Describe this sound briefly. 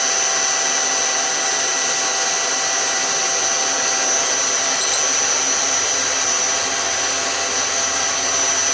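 Milling machine spindle running with a steady high whine as a 5 mm end mill cuts a groove in an aluminium bracket.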